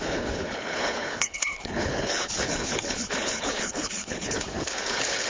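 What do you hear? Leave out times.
Silky folding hand saw cutting through a tree limb, a run of rasping back-and-forth strokes of the blade in the wood.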